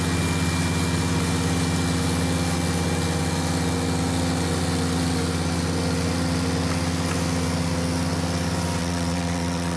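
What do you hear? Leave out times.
Ditch Witch SK600 compact loader running steadily under load while its hydraulic flail mower spins and cuts through tall grass, a constant engine hum with a thin whine and a broad hiss above it.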